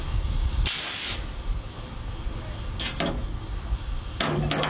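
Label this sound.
air brakes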